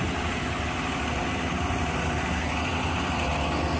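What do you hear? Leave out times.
John Deere 200D excavator's diesel engine running as the machine moves.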